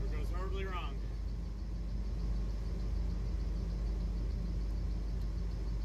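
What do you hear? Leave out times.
An engine idling with a steady low drone.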